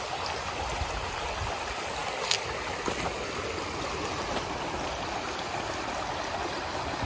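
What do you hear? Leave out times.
Shallow woodland creek babbling steadily over a stony riffle.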